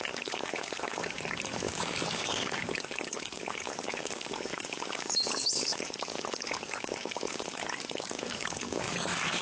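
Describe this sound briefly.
A thin stream of water pouring from a small pipe into a shallow pool, making a steady splashing trickle.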